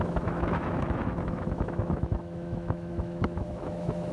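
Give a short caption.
Outboard motor of a small Craig Cat boat running steadily at speed, with wind on the microphone and sharp slaps of the hull on the water.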